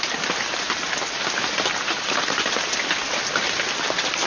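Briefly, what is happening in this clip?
Steady rain falling, with many individual drops striking hard wet surfaces.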